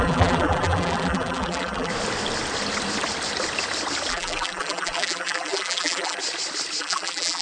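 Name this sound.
water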